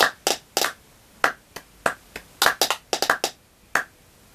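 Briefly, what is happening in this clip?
Hand claps and paper-cup taps played in layered rhythmic patterns. The sharp strokes come in short phrases, with brief pauses between them.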